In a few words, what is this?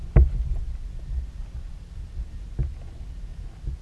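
water lapping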